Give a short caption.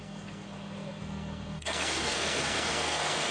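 Milwaukee M12 Fuel cordless impact wrench on its highest setting hammering at a seized steering-gear bolt through a 9/16 impact socket.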